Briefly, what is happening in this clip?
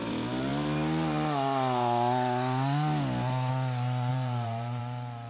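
Two-stroke chainsaw cutting into a big tree trunk at full throttle, its pitch wavering under load.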